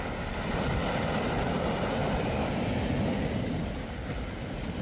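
Small waves washing onto the beach, swelling about a second in and easing off near the end, with wind rumbling on the microphone.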